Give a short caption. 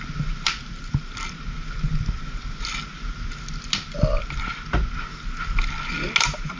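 Liquid poured in a thin stream into a bowl of chopped onions, with a few sharp clicks and knocks from handling the bottle and bowl over a faint steady tone.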